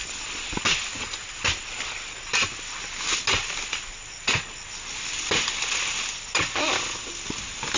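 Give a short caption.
Steel oil palm harvesting chisel (dodos) on a long ironwood pole chopping into the bases of oil palm fronds during pruning.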